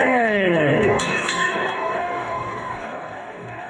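Ring announcer's drawn-out call of a fighter's name over the arena PA, the last syllable sliding down in pitch for about a second, then echoing away and fading over the next two seconds, with faint crowd noise beneath.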